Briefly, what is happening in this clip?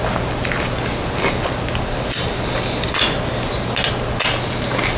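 Cutlery clinking and tapping against a plate as a meal is eaten, in scattered, irregular knocks, over a steady low hum.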